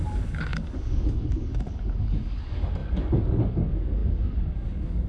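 Passenger train running on the rails, heard from inside the carriage as a loud, steady low rumble with a few faint clicks.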